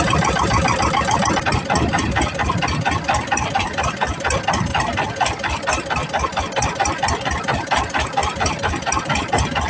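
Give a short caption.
A small fishing boat's engine running under way at trolling speed, with a rapid, even chugging.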